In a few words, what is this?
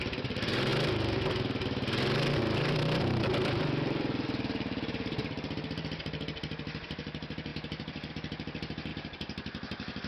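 lawn mower engine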